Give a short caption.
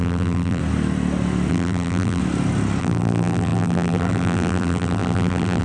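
Street traffic noise: vehicle engines running and passing.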